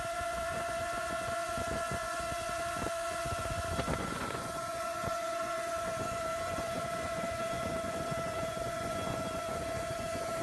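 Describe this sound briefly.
FPV Model MC2204 2300 kV brushless mini-quad motor spinning a Gemfan 5040 propeller at full throttle on a 3S battery during a static thrust test.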